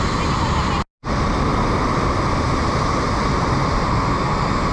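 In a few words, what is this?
waterfall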